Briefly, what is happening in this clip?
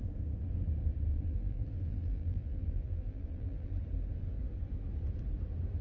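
Steady low rumble of a 2015 Audi A4 35 TDI diesel sedan on the move, heard inside the cabin: road and tyre noise with the engine underneath, even throughout.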